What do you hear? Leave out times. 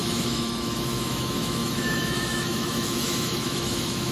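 Hydraulic scrap metal baler running, its pump and motor giving a steady low hum while the lid's hydraulic cylinders move it.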